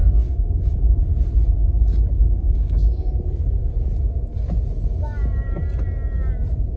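Low rumble of a car's engine and tyres heard from inside the cabin while driving slowly, with a drawn-out, slightly wavering squeal about five seconds in.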